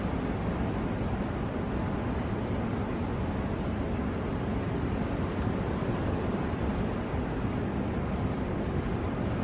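Steady rushing noise of ocean surf breaking, mixed with wind.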